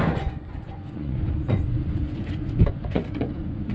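Crowbar prying at a refrigerator door hinge. A sharp, loud crack comes right at the start, then a few lighter knocks and clicks of the bar on the hinge, over a steady low hum.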